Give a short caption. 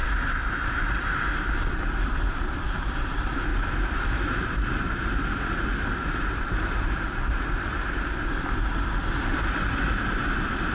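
Steady rush of airflow over a helmet-mounted camera in paraglider flight.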